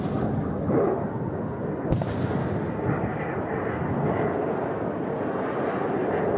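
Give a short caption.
Several sharp booms of missiles exploding in the sky.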